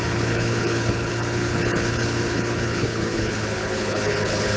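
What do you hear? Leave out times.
Boat's outboard motor running steadily at speed, a steady hum over a rushing noise of water and air.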